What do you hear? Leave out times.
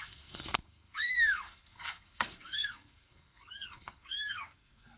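Newborn kittens mewing.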